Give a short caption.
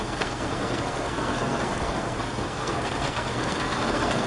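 Steady rain falling on shallow water, an even hiss with a few sharper drop ticks. A steady low hum runs underneath.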